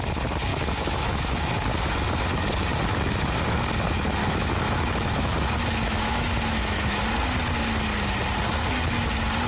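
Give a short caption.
Car engine idling steadily, heard up close beside its mechanical fuel pump.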